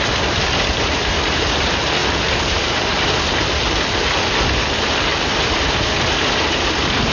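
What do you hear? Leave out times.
Recycling-plant machinery running: conveyor belts and aggregate-processing equipment making a steady low rumble and hiss, with a faint hum and an occasional click.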